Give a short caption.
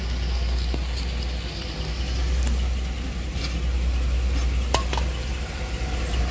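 Diesel locomotive running with a heavy, pulsing low rumble.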